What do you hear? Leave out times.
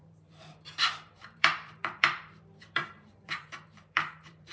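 Metal spoon scraping and knocking against a metal frying pan while scooping up crumbly halva mixture: a dozen or so uneven scrapes and clinks.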